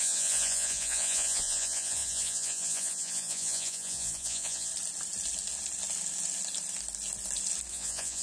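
Sliced onion dropped into hot oil and ghee in a pressure cooker, sizzling as it fries. The sizzle starts suddenly as the onion goes in and then holds steady.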